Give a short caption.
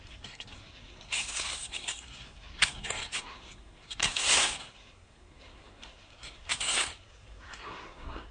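Tomato plant being pruned: irregular crisp snaps and tearing of stems and leaves.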